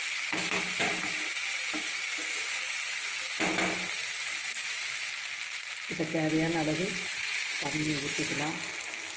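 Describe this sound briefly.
Green capsicum pieces and spice powder sizzling in hot oil in a non-stick frying pan as they are stirred with a wooden spatula. The sizzle is steady.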